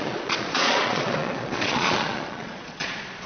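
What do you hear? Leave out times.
Rustling, scraping and knocking of outdoor gear as a backpack is handled and set down on a hard floor.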